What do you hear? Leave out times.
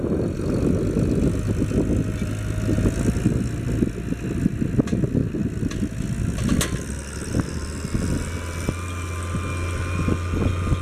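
Case IH 1056 XL tractor's six-cylinder diesel engine running steadily under load while pulling a four-furrow plough and packer through the soil.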